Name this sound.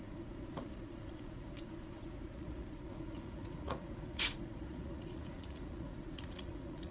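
metal parts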